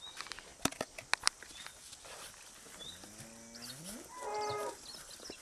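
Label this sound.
cow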